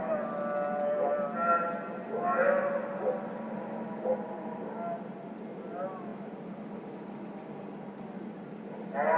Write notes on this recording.
Recording of a morning prayer call made from a boat. AB stereo recording (17cm) made with Sennheiser MKH 8020 on Sound Devices MixPre-6 II.